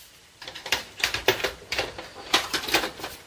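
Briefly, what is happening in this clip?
Dell OptiPlex 330 side cover being lowered onto the case and fitted shut.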